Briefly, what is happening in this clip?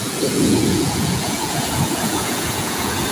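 Sea waves breaking on a pebble beach: a steady rush of surf.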